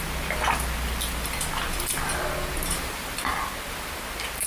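Close-miked drinking and mouth sounds, a few swallows from a glass jar, followed by scattered small clicks and wet sounds from wooden chopsticks picking up sauce-covered chicken feet, with a sharper click near the end.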